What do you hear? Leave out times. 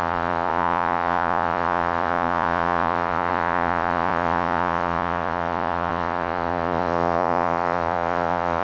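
Steady motorway traffic noise: the tyre and engine rush of lorries and cars passing at speed.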